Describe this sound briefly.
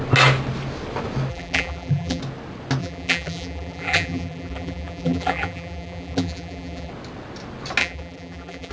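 Irregular small clicks and taps of a ZTE Skate Pro mobile phone's plastic housing being handled and pressed together by hand, its clips snapping into place, with a few sharper, louder clicks among them.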